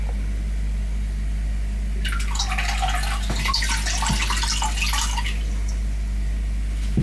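Water trickling and dripping for about three seconds, starting a couple of seconds in, followed by a single knock near the end, over a steady low hum.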